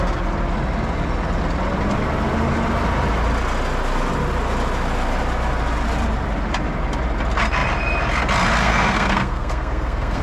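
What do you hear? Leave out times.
Universal U650 tractor's four-cylinder diesel engine running steadily, its pitch drifting slightly up and down.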